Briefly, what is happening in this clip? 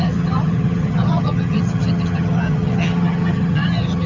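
Tractor engine running at a steady pitch, a constant low drone heard from inside the closed cab.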